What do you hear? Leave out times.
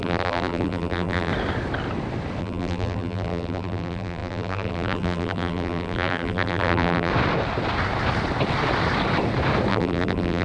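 Loud, steady wind rush buffeting the microphone of a camera on a moving vehicle, with road noise underneath.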